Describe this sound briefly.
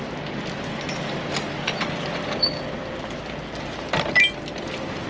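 Steady hum of an idling truck engine.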